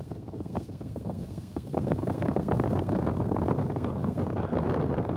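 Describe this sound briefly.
Strong gusting wind buffeting a phone microphone on the open deck of a power catamaran under way, with water rushing and splashing along the hull.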